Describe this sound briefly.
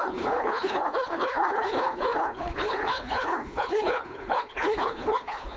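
Kangal shepherd dogs whining and yipping: a rapid, unbroken string of short high-pitched cries.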